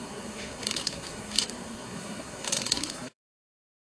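A few faint, scattered plastic clicks from a 3D-printed escape wheel's teeth ticking past its pallet fork as the wheel is turned by hand. The sound cuts out completely a little over three seconds in.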